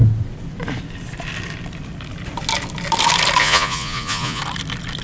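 Water poured into a cup for about two seconds, a little past the middle, its pitch rising as it fills. A low thump comes near the start.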